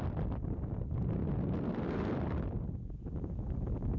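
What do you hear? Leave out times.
Wind buffeting an action camera's microphone in paragliding flight, a loud, gusty rush that swells and eases.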